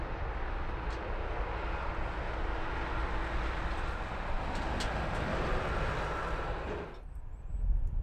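Boeing 737-700's CFM56-7B jet engines during the landing rollout, a steady broad rush that cuts off suddenly about six and a half seconds in, leaving only a low rumble.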